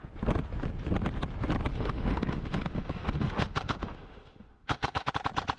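Airsoft electric gun (AEG) firing on full auto: a long, loud, dense stretch of rapid shots in the middle, then an even burst of about ten shots a second near the end.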